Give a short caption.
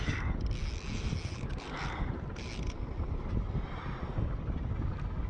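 Conventional fishing reel being cranked steadily against a hooked fish, its gears and handle working under load, with wind rumbling on the microphone.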